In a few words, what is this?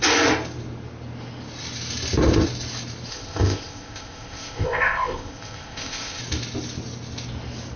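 cabinet door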